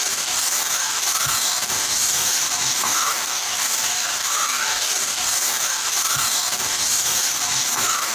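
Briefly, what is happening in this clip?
Hilsa fish pieces sizzling steadily as they fry in hot oil and onion paste in a karahi, with a spatula stirring and turning them.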